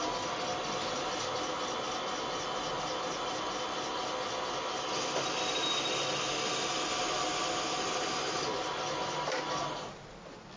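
Wood lathe's motor starting up and running at a steady pitch. From about five seconds in, the hiss of a half-inch twist drill bit, held in vise grips, boring a starter hole into the spinning ambrosia maple blank. A sharp knock near the end.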